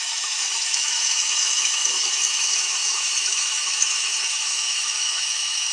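Tap water running in a thin stream into a glass beaker standing in a sink, a steady splashing sound as the beaker fills.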